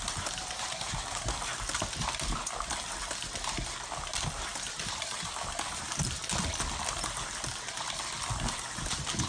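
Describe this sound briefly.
Feist dog growling in short low bursts while it chases a toy car around a plastic tube race track, with frequent small knocks and clicks as it scrambles about.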